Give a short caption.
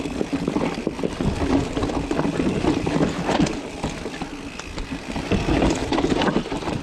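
Mountain bike ridden over a rough trail: steady tyre and wind noise with frequent knocks and rattles from the bike throughout.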